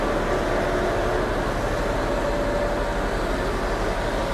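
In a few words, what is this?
machinery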